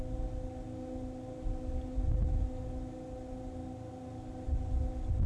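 Steady machinery hum of a jack-up vessel, a few even tones held throughout, with irregular low rumbling under it that swells about two and a half seconds in and again in the last couple of seconds.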